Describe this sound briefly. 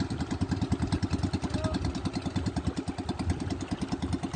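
Small outrigger pumpboat's engine running steadily, a fast even chugging that holds the same speed throughout.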